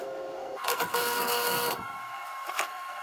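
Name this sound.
welder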